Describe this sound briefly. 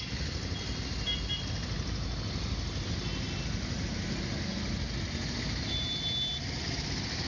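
Mixed street traffic of cars, motor scooters and auto-rickshaws with engines running, under a steady rumble. Short horn toots sound again and again.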